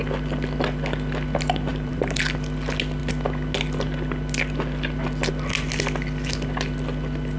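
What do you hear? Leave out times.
Close-up mukbang eating sounds: biting and chewing meat off a chicken drumstick, with wet mouth clicks and smacks coming irregularly, a few at a time.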